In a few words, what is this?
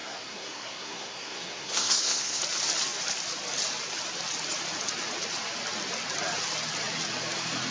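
ambient noise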